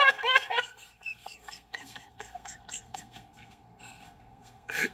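A child's high-pitched giggling for about the first second, then a run of faint clicks and rustles.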